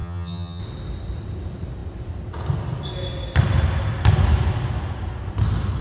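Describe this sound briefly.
A basketball bounces and hits hard on a hardwood gym floor. There are several sharp thuds.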